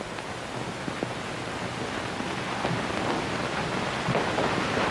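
Steady hiss of a 1940s film soundtrack between lines of dialogue, with a few faint knocks, the loudest near the end.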